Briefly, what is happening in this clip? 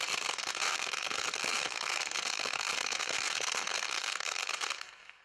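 Heavy Load Hellcat sprinkler cake firing.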